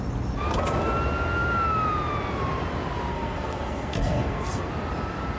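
A siren wailing slowly down and back up in pitch. Two sharp knocks sound over it, one about half a second in and another about three and a half seconds in.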